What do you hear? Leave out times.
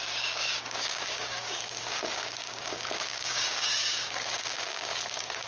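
Foil (mylar) helium balloon crinkling as it is squeezed in both hands, its neck held at the mouth to breathe in the helium.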